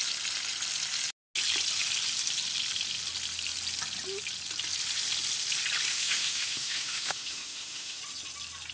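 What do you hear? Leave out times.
Battered chicken pieces deep-frying in a large wok of hot oil: a steady, crackling sizzle of bubbling oil, broken by three very short silences.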